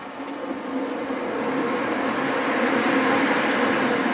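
Colchester Bantam Mk1 lathe starting up in reverse on its inverter-fed three-phase motor. A high whine rises in pitch over the first second as the spindle speeds up, and the running noise of the headstock gears grows steadily louder.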